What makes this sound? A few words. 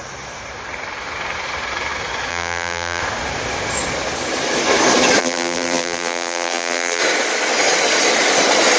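commuter train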